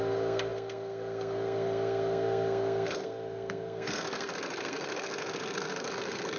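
Half-inch pneumatic impact wrench run on the strut top-mount nuts, with an air compressor running in a steady hum throughout. There are a few sharp clicks, and about four seconds in the sound turns rougher and noisier.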